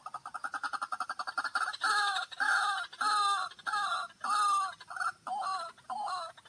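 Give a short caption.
White-breasted waterhen (ruak-ruak) calling.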